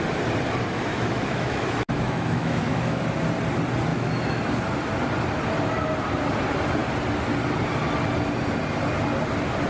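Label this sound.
amusement ride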